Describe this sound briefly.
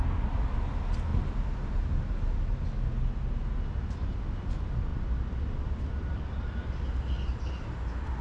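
Street traffic noise: a steady low rumble of cars on the road.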